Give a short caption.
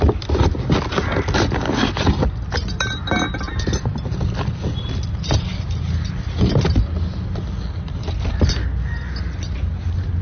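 Small hand tool scraping and digging in soil in a fabric grow bag, loosening the earth around the plants' roots, with irregular clinks and rattles like bangles jangling on the working wrist.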